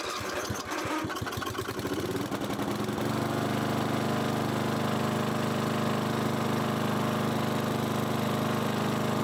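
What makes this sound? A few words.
lawn tractor engine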